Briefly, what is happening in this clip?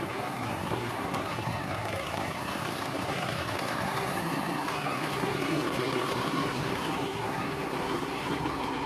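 Sonalika 745 tractor's three-cylinder diesel engine working steadily while pulling a rotavator through the soil.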